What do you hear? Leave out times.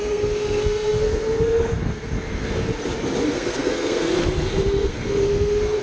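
Electric go-kart motor whining, its pitch rising and falling as the kart speeds up and slows through the corners, over a steady low rumble.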